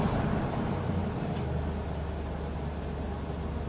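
Heavy truck engine running steadily with road noise: a constant low hum that starts suddenly and holds at an even level.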